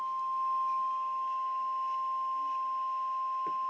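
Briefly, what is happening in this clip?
NOAA Weather Radio 1050 Hz warning alarm tone sounding from an Eton Axis weather radio's speaker.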